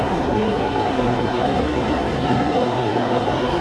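Mini milling machine running steadily, its cobalt end mill climb-cutting a piece of scrap iron with oil, a continuous grinding cut over the motor's hum.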